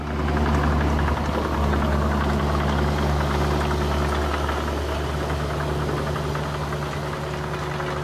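Yanmar mini excavator's diesel engine running steadily as the machine digs a trench.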